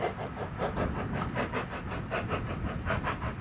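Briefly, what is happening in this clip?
Passenger coaches of a steam-hauled train rolling past, their wheels clattering rapidly over the rail joints.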